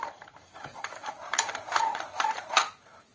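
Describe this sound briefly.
Plastic toy excavator being handled and moved about on a hard floor: irregular plastic clicks and clacks.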